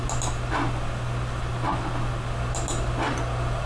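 Several faint computer mouse clicks, scattered over a few seconds, over a low steady hum.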